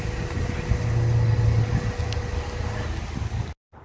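Steady low outdoor rumble with a low hum. It cuts off suddenly near the end.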